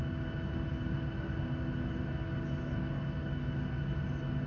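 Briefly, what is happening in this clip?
Cabin noise of a Boeing 737-700 taxiing, its CFM56-7B turbofans near idle giving a steady low hum with several constant tones over it.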